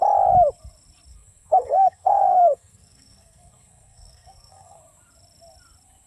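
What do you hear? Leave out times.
Spotted dove cooing.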